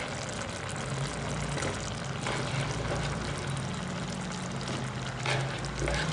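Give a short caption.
Sliced button mushrooms being tipped into a pan of boiling masala gravy: soft drops and ticks as the pieces land, several times, over the gravy's bubbling.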